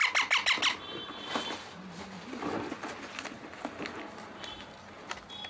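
A parrot chick's rapid, repeated squawking calls, about six a second, stopping about a second in; afterwards only a few faint short chirps and small clicks.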